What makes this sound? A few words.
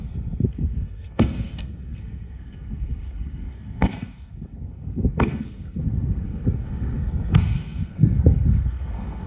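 firework barrage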